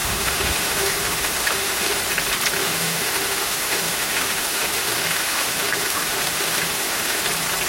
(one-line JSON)
{"title": "Mountshannon, Co. Limerick, Ireland - Thunderstorm", "date": "2013-07-28 16:15:00", "description": "intense thunderstorm with rain, wind, lightening and thunder.", "latitude": "52.68", "longitude": "-8.52", "altitude": "19", "timezone": "Europe/Dublin"}